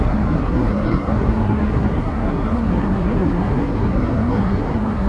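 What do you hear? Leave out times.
Steady low outdoor background rumble with faint, scattered high chirps.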